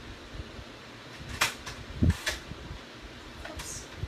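Papercraft supplies being handled on a desk while a fresh piece of paper is fetched: a few light knocks and clicks, over a faint steady room hum.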